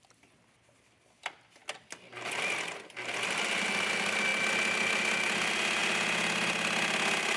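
A few handling clicks, then a serger (overlock machine) starts up about two seconds in. It stops for a moment, then runs steadily at speed, sewing a seam in knit fabric.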